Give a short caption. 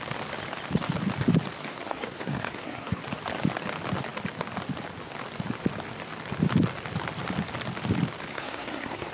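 Steady rain falling: a dense patter with many scattered sharper drop ticks.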